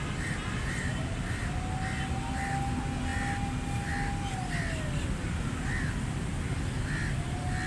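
A crow cawing over and over in an even series, about one to two caws a second, over a steady whine that slides down in pitch about four and a half seconds in and comes back near the end, and a low background rumble.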